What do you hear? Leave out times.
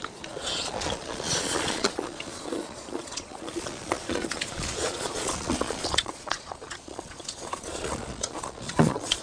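Close-up eating sounds: several people biting and chewing braised beef short ribs and side dishes, with frequent small clicks of chopsticks and spoons against bowls and plates.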